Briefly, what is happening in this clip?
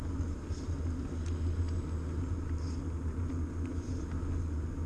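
Steady low rumble of wind buffeting and road vibration on a bicycle-mounted camera while the bike rolls along paved streets, with faint scattered ticks over it.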